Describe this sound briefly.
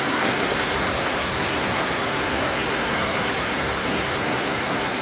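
Heavy typhoon downpour: torrential rain falling in an even, unbroken hiss.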